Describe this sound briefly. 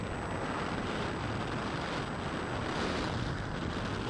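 Steady rush of wind over the microphone of a camera mounted on a Bixler 2 foam RC plane in flight, mixed with the noise of its electric motor and propeller, as it descends on its landing approach. A faint steady high whine runs underneath.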